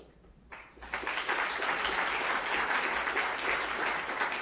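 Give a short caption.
An audience applauding.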